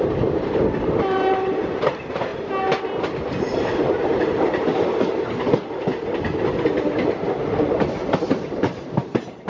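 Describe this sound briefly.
Express passenger train running, heard from on board.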